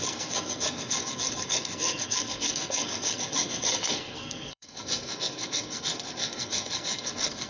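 Carrot, then bottle gourd, rubbed on a small stainless-steel hand grater over a steel plate: rapid, regular scraping strokes, with a brief break about halfway through.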